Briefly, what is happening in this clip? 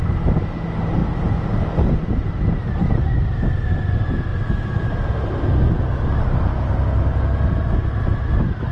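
Honda Gold Wing touring motorcycle ridden at low speed, its engine running with a steady low hum under wind and road noise.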